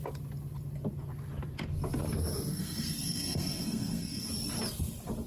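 Power-operated passenger door of a Chiltern Railways Mark 3 coach opening after its Open button is pressed: clicks and knocks of the door mechanism, with a high steady tone that stops about five seconds in, over the low hum of the standing train.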